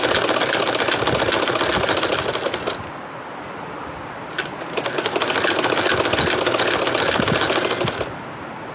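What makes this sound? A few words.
sewing machine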